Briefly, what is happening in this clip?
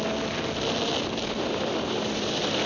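Heavy wind rush over a motorcycle-mounted camera at road speed.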